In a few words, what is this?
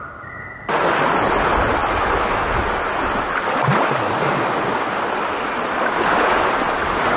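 ocean waves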